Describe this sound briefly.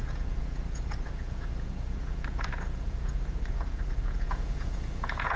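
A deck of tarot cards being handled and shuffled in the hands: scattered light clicks of the cards.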